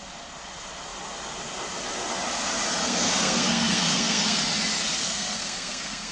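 A convoy of three coupled locomotives (a Class 90 and a Class 92 electric and a Class 66 diesel) running through the station at speed. The rumble and rush of wheels on rail swell to a peak about three and a half seconds in, then fade as the locomotives pass.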